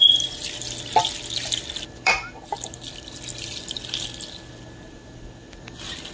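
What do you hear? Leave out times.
Short sharp knocks and clicks of things being handled in and against a slow cooker's stoneware crock.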